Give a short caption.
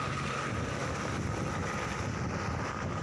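A single-engine turbine helicopter runs on the helipad with a steady high turbine whine and an even rotor beat.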